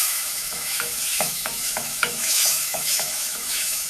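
Cherry tomatoes frying and sizzling in a stainless steel pot while a wooden spoon stirs them, with irregular light knocks and scrapes of the spoon against the pot.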